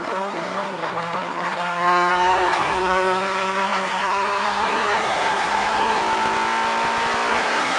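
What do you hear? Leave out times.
Peugeot 106 GTI's 1.6-litre 16-valve four-cylinder on Jenvey individual throttle bodies, heard from inside the cabin, driven hard on track. Its pitch climbs in long steady pulls, broken several times by gear changes where the note drops or jumps and dips briefly before climbing again.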